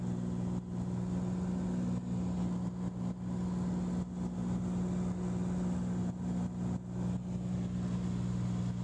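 Cessna 182's single piston engine and propeller droning steadily while climbing after takeoff, heard from inside the cabin.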